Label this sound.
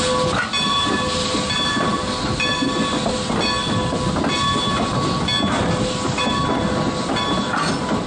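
steam train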